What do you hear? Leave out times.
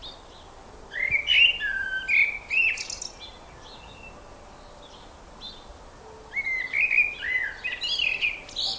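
Common blackbird singing.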